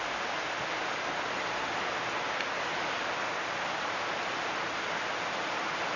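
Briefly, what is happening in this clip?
Steady hiss of a heavy downpour of rain mixed with hail.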